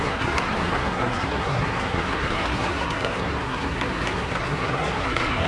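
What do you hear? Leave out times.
Steady, faint rain, with scattered drops ticking.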